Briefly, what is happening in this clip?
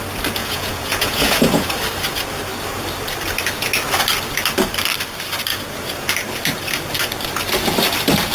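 Puppies play-fighting and scrambling on a blanket.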